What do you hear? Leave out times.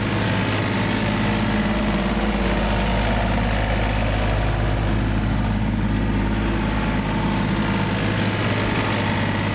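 John Deere 35D mini excavator's diesel engine running under load as the boom and bucket are worked through their range to circulate fresh hydraulic oil.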